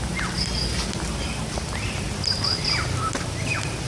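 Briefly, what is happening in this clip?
Birds calling in tropical trees: many short downward-sliding chirps and, several times, a quick run of three or four high notes.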